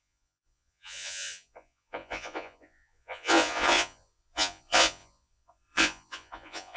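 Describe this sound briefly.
Hard plastic model-kit parts clicking and knocking as they are handled and pressed into place by hand: about a dozen short sharp clicks.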